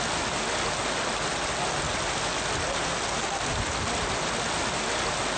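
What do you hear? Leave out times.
Hot spring water flowing and bubbling.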